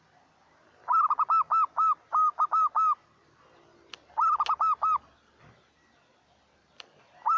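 Zebra dove singing close by: three bursts of rapid, staccato cooing notes, the first the longest, the next two shorter. A few sharp clicks fall between the bursts.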